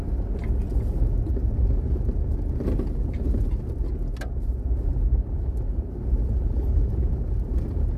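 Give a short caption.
Steady low road noise of tyres rolling over a dirt road, with scattered small clicks and knocks throughout.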